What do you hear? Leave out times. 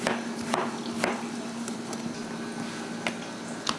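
Kitchen food preparation: scattered clinks and knocks of utensils and dishes over a steady machine hum.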